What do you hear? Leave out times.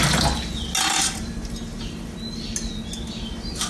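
Soaking water pouring out of a stainless steel pot of softened rice noodles into a plastic basin in a sink, in two long pours.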